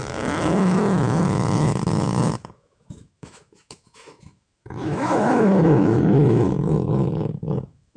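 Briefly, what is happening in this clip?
Fingernails scratching and rubbing a flower-printed cloth close to the microphone, as ASMR scratching sounds.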